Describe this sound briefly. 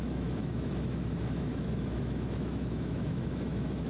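Steady in-flight cabin noise of an Embraer E190 airliner: the deep, even rumble of its twin turbofan engines and the air rushing past the fuselage, heard from a window seat.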